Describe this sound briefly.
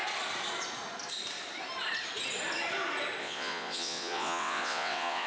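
Basketball being dribbled and bouncing on a hardwood gym floor during live play, in the echo of a large gym, amid players' and spectators' shouting voices.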